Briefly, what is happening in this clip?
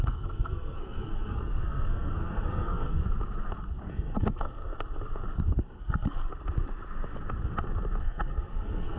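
Riding noise of a mountain bike on a dry dirt trail: wind rushing over the camera microphone and tyres rolling on dirt, with frequent short knocks and rattles from the bike over bumps and jumps.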